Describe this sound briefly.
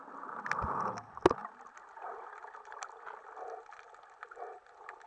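Underwater water noise heard through an action camera's waterproof housing on a breath-hold spearfishing dive: a muffled rushing that swells and fades as the diver moves. A few sharp clicks and knocks sound through it.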